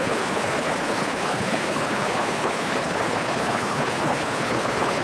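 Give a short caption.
A stream running over riffles: a steady, even rush of water.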